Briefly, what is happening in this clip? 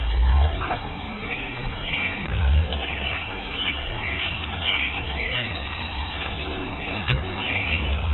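Wild turkeys calling, heard through a trail camera's microphone: many short, high calls come one after another throughout. Several deep, low rumbles rise and fall beneath them.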